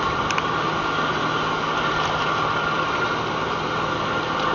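Boat engine running steadily under an even hiss, with a steady high whine and a couple of light clicks.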